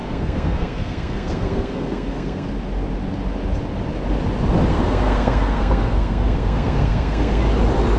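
Seaside ambience of surf, with wind buffeting the microphone and a low rumble that grows louder about halfway through.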